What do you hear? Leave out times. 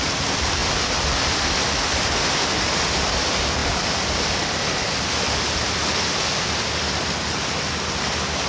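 Sea surf washing on the shore.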